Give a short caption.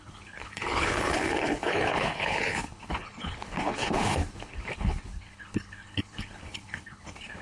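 A small cardboard box being opened by hand: rustling and scraping of cardboard and packing tape, with scattered taps and knocks.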